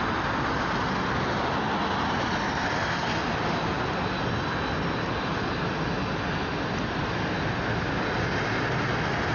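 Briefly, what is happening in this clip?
Twin-engine jet airliner at takeoff thrust on its takeoff roll.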